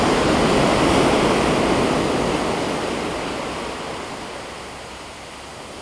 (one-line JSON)
{"title": "大溪 南迴公路, Taimali Township - Coast on the highway", "date": "2018-03-28 09:44:00", "description": "Coast on the highway, Bird cry, Sound of the waves, Traffic sound\nZoom H2n MS+XY", "latitude": "22.47", "longitude": "120.95", "altitude": "18", "timezone": "Asia/Taipei"}